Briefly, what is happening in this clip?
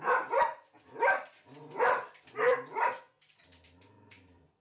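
A dog barking in rapid volleys, directed at a cat it is facing.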